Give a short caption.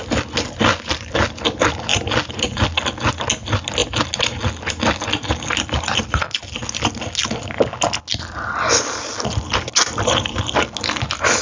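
Close-miked eating sounds.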